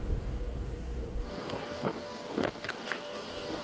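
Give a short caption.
Wind buffeting the microphone.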